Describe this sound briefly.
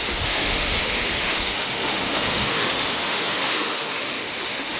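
Small waves washing up onto a sandy beach in a steady hiss, with wind buffeting the microphone in low rumbling gusts.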